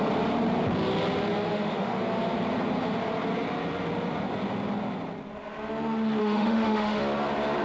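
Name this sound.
race car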